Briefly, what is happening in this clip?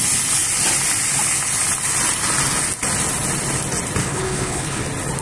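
Rice, onion and red pepper sizzling in a hot frying pan.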